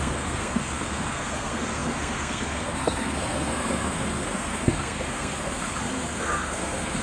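Steady outdoor background noise, with a crow cawing faintly once about two-thirds of the way in and a few small clicks.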